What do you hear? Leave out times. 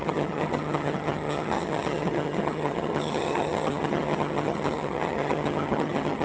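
Electric train pulling away.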